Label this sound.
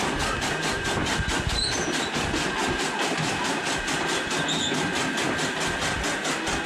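machine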